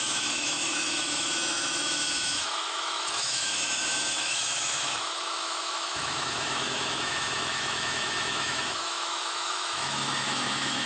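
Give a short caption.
Ryobi 18V cordless power file, a narrow half-inch belt sander, running on high speed and sanding the edge of a 2x4. The motor whines up to speed, and the sound grows louder as the belt meets the wood.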